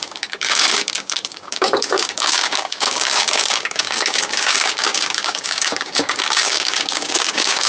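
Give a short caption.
Green ration pouch of biscuits being torn open and handled: a dense, irregular run of crinkling and rustling packaging.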